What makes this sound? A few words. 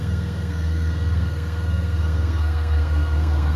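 engine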